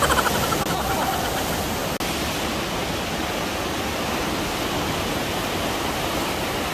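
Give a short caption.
Steady rush of water pumped up the slope of a surf-simulator sheet wave.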